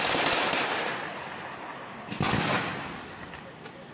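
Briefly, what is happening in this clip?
Firecrackers crackling in a dense, rapid string, used as battle effects to stand in for gunfire during a river-crossing re-enactment.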